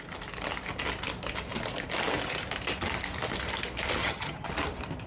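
Paper wrapping crinkling and crackling as it is pulled off a drinking glass, in a quick, irregular run of small crackles, a little louder about two seconds in.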